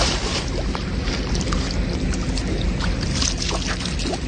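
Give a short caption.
Wind rumbling on the microphone over a hissing, splashing water noise, with scattered small clicks.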